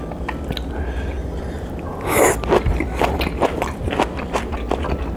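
A slurp of soup broth from a small bowl about one and a half seconds in, followed by chewing with quick, wet clicking sounds.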